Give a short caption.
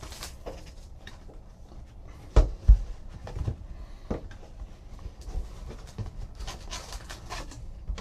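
A trading card hobby box being unwrapped and emptied by hand: plastic wrap crinkling, the cardboard lid opened and foil card packs handled and set down, with several sharp knocks on the tabletop.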